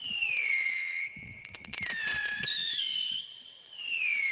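Whistling fireworks going off one after another: loud whistles that each fall in pitch over about a second, with sharp cracks and pops between them about a second in and again near the end.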